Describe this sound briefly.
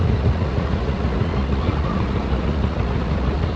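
Narrowboat engine running steadily at slow cruising speed, a low, even rumble.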